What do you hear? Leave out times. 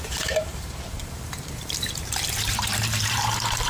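Water poured from a bottle into a metal canteen cup, filling it for tea.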